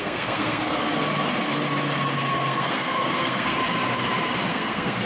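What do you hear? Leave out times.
Passing trains hauled by diesel locomotives: first the engine drone of a locomotive.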